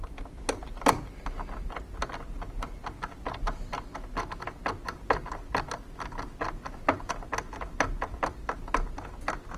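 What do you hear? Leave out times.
Screwdriver turning small machine screws into a CPU cooler's mounting bars on a motherboard.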